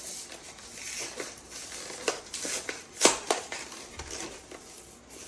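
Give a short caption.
Cardboard collection box and clear plastic insert being handled and opened: irregular rustling, scraping and clicking, with a few sharper knocks.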